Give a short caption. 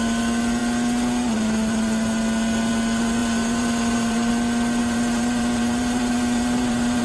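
Williams FW16 Formula 1 car's Renault V10 engine at racing speed, heard from the onboard camera.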